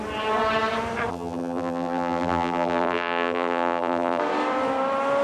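Racing sports-prototype engine at full throttle, its pitch climbing steadily for several seconds as it accelerates, with brief swells about half a second in and again about three seconds in.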